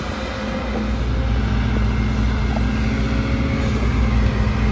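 Bull backhoe loader's diesel engine running steadily with a low, even hum while the backhoe arm works.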